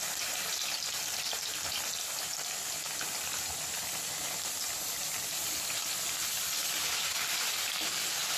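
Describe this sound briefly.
Grated potato sizzling and crackling as it fries in hot oil in a wok, a steady hiss with many small pops.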